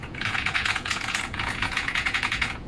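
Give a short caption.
Typing on a walnut Tofu60 mechanical keyboard, o-ring mounted with a polycarbonate plate, Auralite switches lubed with 205g0 and EPBT ModernJa PBT keycaps: quick runs of soft keystroke clacks in bursts with short pauses between them.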